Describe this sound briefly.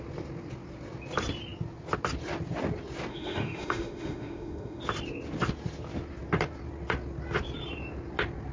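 Kitchen knife dicing peeled potatoes on a wooden cutting board.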